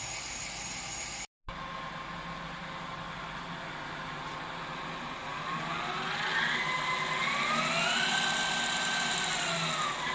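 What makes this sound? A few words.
jig borer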